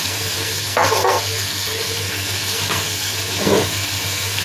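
A spoon knocking twice against a frying pan about a second in, then a few lighter clicks and a dull knock, over a faint sizzle of courgettes and potatoes frying in oil.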